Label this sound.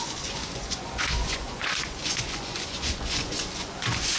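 paper rustling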